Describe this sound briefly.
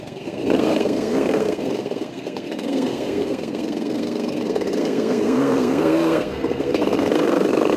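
Dirt bike engine revving under load, its pitch rising and falling with the throttle.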